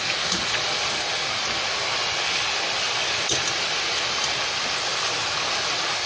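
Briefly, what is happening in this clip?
Oliebollen batter fritters deep-frying in a pot of hot oil: a steady sizzle and bubbling.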